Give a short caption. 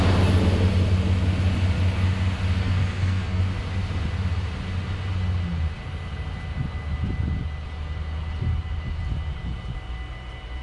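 Alstom Coradia LINT 41 diesel multiple unit approaching and passing close by.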